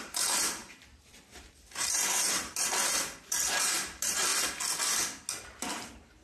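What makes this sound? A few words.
screed straightedge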